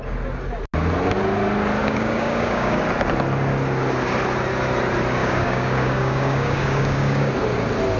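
Engine of a snorkelled 4x4 SUV running hard at steady high revs as it drives through deep mud, tyres churning and throwing mud. The sound cuts out abruptly for an instant about half a second in and again near the end.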